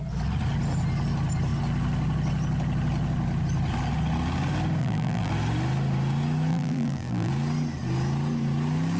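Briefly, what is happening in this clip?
Full-size Chevy rock crawler's engine running hard as the truck climbs a rocky ledge.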